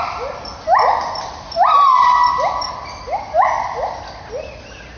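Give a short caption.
A pair of gibbons singing in the rainforest canopy.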